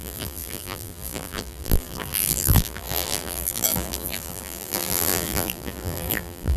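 Close-miked crunching and crackling picked up by an earphone microphone, coming in short bursts, with a sharp click about one and a half seconds in as the loudest sound.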